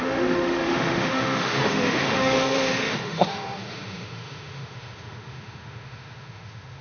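Ski-Doo snowmobile engines running hard at a steady pitch for about three seconds, then fading away as the sleds ride off across the ice.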